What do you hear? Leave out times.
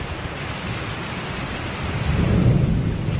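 Heavy downpour of a sudden summer thunderstorm falling steadily, with thunder rumbling several times.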